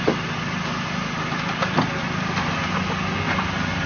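A steady low machine hum, with two faint soft clicks, one shortly after the start and one about halfway.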